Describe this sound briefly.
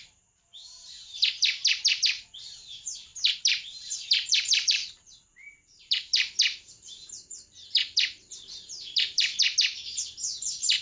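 Bar-winged prinia (ciblek) singing.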